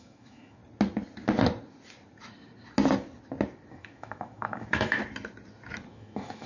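Plastic clicks, knocks and scrapes from handling a small blue rechargeable fan and sliding off its battery cover to expose the 18650 lithium-ion cell, several sharp clatters a second or so apart.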